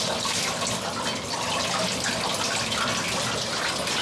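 Tap water running into a stainless-steel kitchen sink while dishes are rinsed by hand, a steady hiss.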